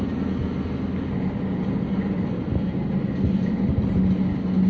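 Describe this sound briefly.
Steady low hum and rumble.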